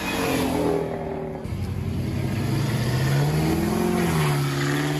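Car engines accelerating hard as cars pass close by one after another, first a white BMW sedan, then a black sedan. The second car's engine note climbs through the revs and holds loud.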